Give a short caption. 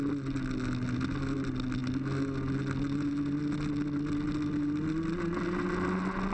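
Onboard sound of a 125cc TaG kart's two-stroke engine.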